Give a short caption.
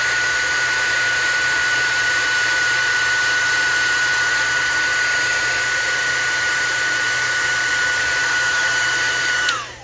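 Handheld embossing heat tool blowing steadily with a thin high whistle, melting embossing powder on a stamped card.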